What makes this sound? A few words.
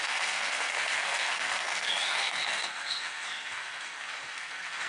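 audience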